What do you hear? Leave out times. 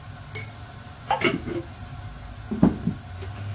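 A metal spoon clinking and knocking against a glass spice jar and an aluminium cooking pot while dry masala powder is added and stirred in: four or five separate clinks with a short ring, over a steady low hiss.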